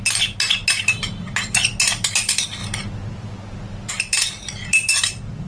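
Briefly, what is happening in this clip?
Metal spoon scraping and clinking against the inside of a small ceramic bowl as thick oyster sauce is scraped out.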